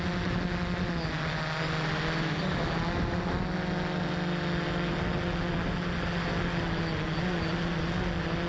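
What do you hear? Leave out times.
DJI F450 quadcopter's four electric motors and propellers buzzing steadily in flight, heard up close from the drone itself.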